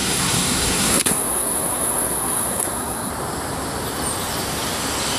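Outdoor background noise with faint, steady insect buzzing. A single sharp click comes about a second in, and the background changes right after it.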